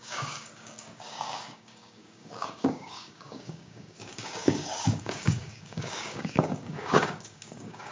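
Boston Terrier making play noises while mouthing and biting a basketball: a string of short, irregular sounds that get busier and louder about a third of the way in and ease off near the end.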